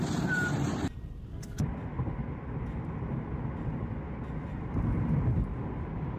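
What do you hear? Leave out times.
Heavy dump truck engines running, a dense mechanical rumble.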